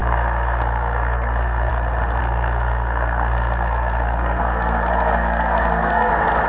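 A 21-foot HCM jet boat under way: its engine and jet drive running steadily, with water rushing along the hull. The low engine hum eases near the end.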